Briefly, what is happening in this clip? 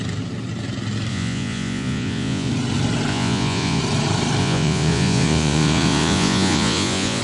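Dirt-track race cars running laps together.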